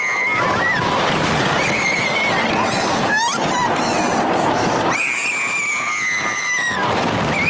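People screaming in long, high-pitched shrieks over a steady rush of noise, the longest held for about two seconds past the middle. The sound cuts out abruptly near the end.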